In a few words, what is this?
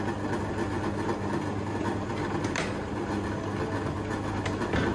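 inverter transformer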